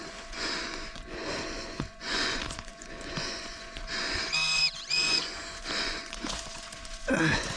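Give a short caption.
Metal detector giving three short beeps over a target.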